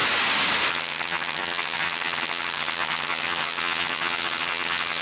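Heavy rain falling steadily on trees and foliage, an even hiss of a downpour with no let-up.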